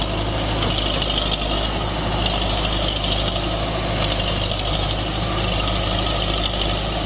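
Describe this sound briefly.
Caterpillar 951B track loader's diesel engine running steadily.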